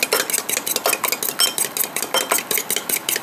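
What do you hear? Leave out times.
A metal fork beating a raw egg in a small bowl.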